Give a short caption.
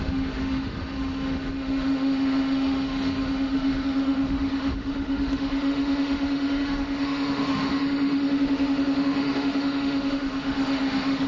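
Boeing 777-200 airliner's twin jet engines at idle thrust as it taxis in slowly.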